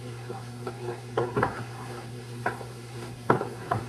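A spoon tapping and scraping against a mixing bowl and a metal muffin tin while batter is spooned into the cups: a handful of light, scattered clicks over a steady low hum.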